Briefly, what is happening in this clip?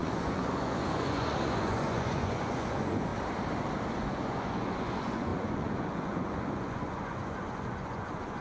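Motorway traffic noise, a steady rush of tyres on the road that slowly grows quieter.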